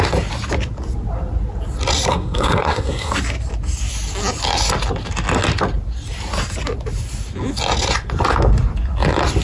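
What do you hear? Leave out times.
Paper pages of a thick photo book being turned by hand, one after another.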